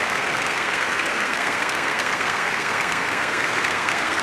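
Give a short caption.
Audience applause.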